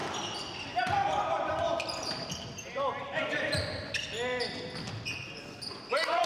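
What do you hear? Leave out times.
Basketball game on a hardwood gym floor: the ball bouncing as it is dribbled, sneakers squeaking in short rising and falling chirps, and players' voices calling out, all echoing in the hall.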